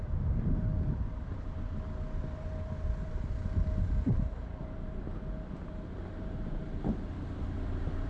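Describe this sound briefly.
City road traffic.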